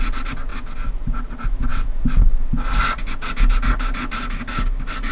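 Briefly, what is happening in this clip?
Sharpie felt-tip marker rubbing across drawing paper in many short, repeated strokes as black ink is laid down.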